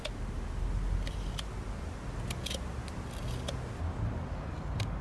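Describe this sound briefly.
Carving knife slicing green spalted sycamore on the outside of a drinking cup.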